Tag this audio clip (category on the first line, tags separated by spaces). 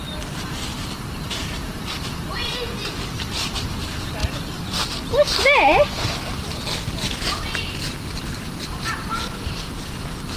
Soundscapes > Nature
artistic-intervention field-recording raspberry-pi